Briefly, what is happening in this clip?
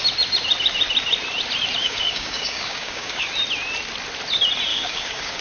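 Songbirds singing.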